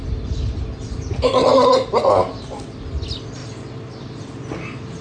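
A Sirohi goat bleating: one call of about half a second, followed by a short second call.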